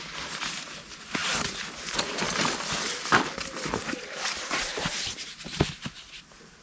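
Rummaging in a backpack and handling gear: fabric and strap rustling with scattered light knocks and a few footsteps on the woodland floor, quieting near the end.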